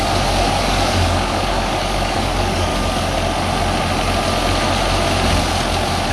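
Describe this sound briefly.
Tractor engine running steadily under load, driving a wheat thresher through its power take-off, with the thresher's drum and fan whirring as straw is fed in.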